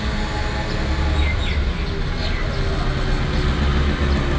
四湖參天宮, Sihu Township, Yunlin County - Square in front of the temple
Square in front of the temple, traffic Sound, Bird sound